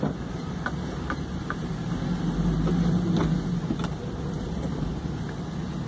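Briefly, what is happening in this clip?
Truck engine running at low speed, with tyre and road noise on wet asphalt, heard from inside the cab.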